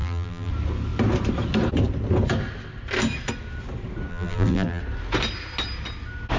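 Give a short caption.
Metal clanks and knocks from a semi-trailer's aluminium swing doors and lock-rod latches being handled, over the steady low rumble of the idling diesel truck.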